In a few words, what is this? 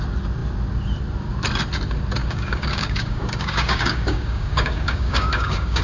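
wind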